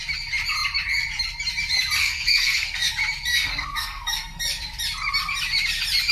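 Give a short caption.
Forest birds calling together: many overlapping high chirps and calls.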